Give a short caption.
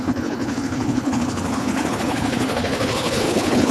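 Steam-hauled passenger train passing close by.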